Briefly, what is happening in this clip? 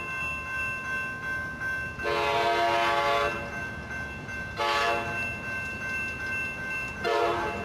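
Passenger-train air horns.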